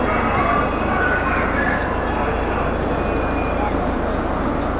demonstrations, police chopper, with megaphone calling to people not to violate public order laws